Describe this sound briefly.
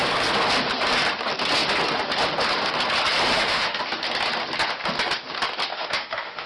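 Empty plastic drink bottles crackling and crunching loudly and without let-up as two dogs wrestle on a heap of them.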